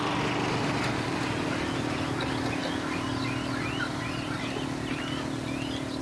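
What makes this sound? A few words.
engine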